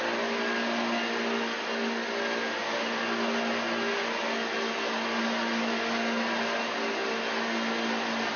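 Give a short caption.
1986 Hoover Junior 1104 upright vacuum cleaner running over carpet on its replacement motor, back in full working order: a steady, even-pitched motor drone with a rushing air sound. The loudness rises and falls slightly as the cleaner is pushed back and forth.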